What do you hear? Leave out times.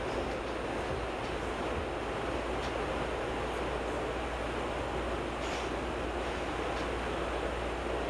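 Ride noise inside an R68 New York subway car under way: a steady, loud rumble and roar of the wheels on the rails, with a few faint clicks.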